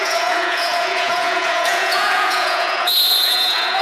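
A basketball being dribbled on a gym floor, about two bounces a second, with sneaker squeaks and voices echoing around the hall. A shrill steady tone sounds for about a second near the end.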